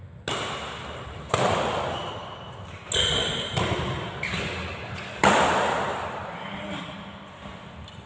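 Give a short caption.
Badminton rackets striking a shuttlecock in a rally.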